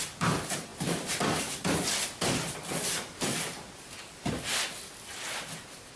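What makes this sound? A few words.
pasting brush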